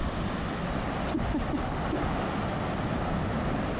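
Ocean surf breaking on a beach, with wind on the microphone, a steady rushing noise. A few short, faint pitched sounds come about one and a half seconds in.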